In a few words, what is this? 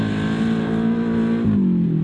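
truck engine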